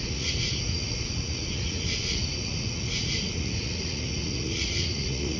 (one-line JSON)
{"title": "Aronow Pl, Mahwah, NJ, USA - Nocturnal Insect Chorus", "date": "2021-08-23 22:59:00", "description": "A chorus consisting of crickets, katydids, and other nocturnal insects. This audio was captured from an open window in a large house. Cars can be heard in the background, as can the hum of an AC fan.\n[Tascam DR-100mkiii w/ Primo EM-272 omni mics]", "latitude": "41.08", "longitude": "-74.13", "altitude": "166", "timezone": "America/New_York"}